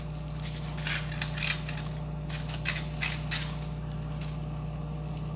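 Crinkling and rustling of aluminium foil and a plastic food glove as a gloved hand rubs seasoning into a salmon fillet in a foil-lined pan. The crinkling comes in two short flurries, about half a second in and about two and a half seconds in, over a steady low hum.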